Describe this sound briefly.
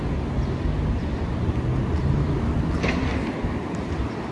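Wind and road noise from riding an electric motorcycle in city traffic: a steady low rumble with a hiss over it, and a faint steady whine.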